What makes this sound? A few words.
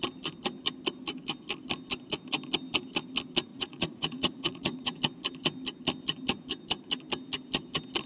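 clock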